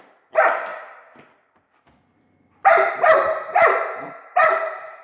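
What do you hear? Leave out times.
A dog barking excitedly at a laser-pointer dot.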